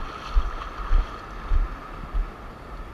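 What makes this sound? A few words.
footsteps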